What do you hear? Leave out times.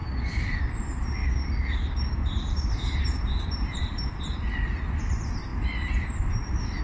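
Spring birdsong: several small birds chirping and singing in quick, repeated notes and short trills, over a steady low rumble.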